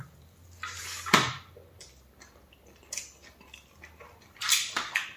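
Eating rice by hand from a steel plate: faint fingers scraping and gathering rice on the metal, then a few short wet mouth and chewing clicks, the sharpest about a second in.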